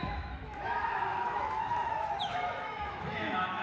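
Spectators' voices in a gymnasium: several people calling out and talking over one another, with a dull thump near the start.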